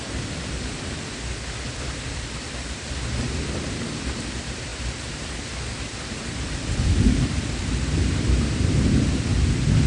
Soundscapes > Nature
Thunder rumbles twice with distant heavy rain.